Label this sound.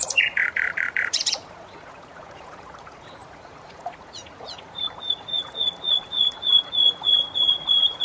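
nightingale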